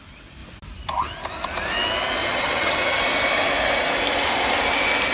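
Electric hand mixer switched on about a second in, its motor whine rising as it spins up, then running steadily. Its beaters are whisking a liquid yeast mixture in a steel bowl.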